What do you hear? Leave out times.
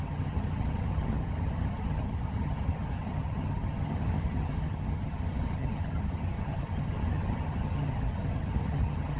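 Car engine idling, a steady low rumble with no revving.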